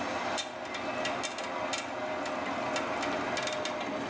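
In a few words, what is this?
bandsaw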